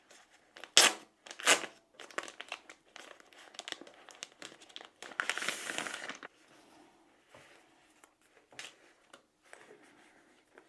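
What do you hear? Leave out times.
Paper packaging crinkling and rustling as it is pulled off a soft carrying case, with a few sharp clicks and knocks from handling.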